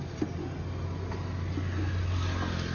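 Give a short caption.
Passing road vehicles, motorcycles among them.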